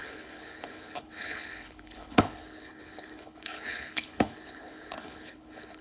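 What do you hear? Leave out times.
Close-up mouth sounds of a person biting and chewing meat off a T-bone steak bone: wet chewing broken by scattered sharp clicks.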